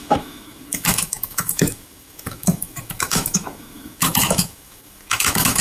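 Computer keyboard typing in short, irregular bursts of keystrokes, with brief pauses between bursts.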